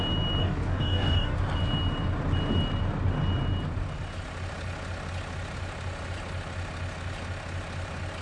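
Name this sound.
truck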